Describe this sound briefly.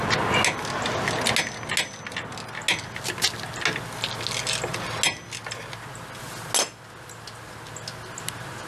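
Hand wrench working the shoe guide bolts on a military truck's rear drum-brake backing plate.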